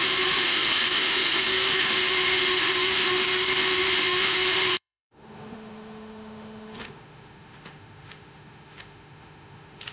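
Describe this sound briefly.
Lego Technic Power Functions electric motor and plastic gear train whirring steadily, spinning the model helicopter's main rotor and driving the winch.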